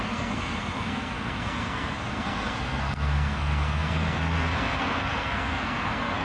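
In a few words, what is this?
ambient noise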